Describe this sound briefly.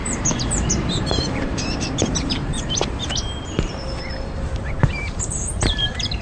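Small birds chirping and twittering in short, scattered calls over a steady low outdoor rumble, with irregular sharp clicks throughout.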